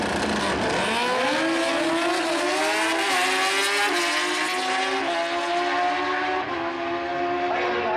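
A pair of Top Bike drag-racing motorcycles launching off the line about a second in. Their engines rev up sharply and climb in pitch, shifting up through the gears several times, each shift a short drop in pitch before it climbs again.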